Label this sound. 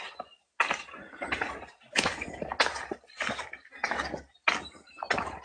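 footsteps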